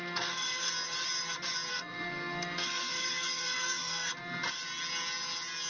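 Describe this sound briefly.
Bench grinder with a 40-grit silicon carbide wheel grinding a high-speed steel lathe tool blank. A harsh grinding hiss rides over the grinder's steady whine, and it breaks off briefly several times as the tool comes off the wheel.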